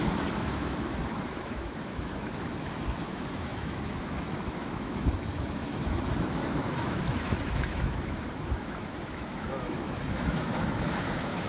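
Small sea waves washing on the shore, with wind buffeting the microphone: a steady, even noise without a break.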